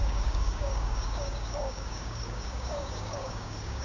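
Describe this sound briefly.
Outdoor nature ambience: a steady high-pitched insect trill, with birds chirping and giving short calls over a low rumble.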